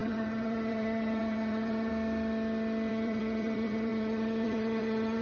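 Hydraulic power unit of a car baler shear running, a steady even hum with several overtones.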